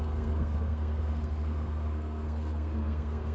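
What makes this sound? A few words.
boat motor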